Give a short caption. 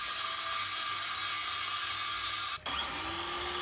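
Ryobi circular saw cutting through a melamine sheet: a steady hiss of blade and motor.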